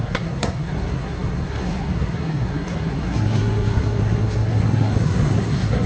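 Low steady rumble like road traffic, louder from about halfway through, with a couple of light clicks about half a second in.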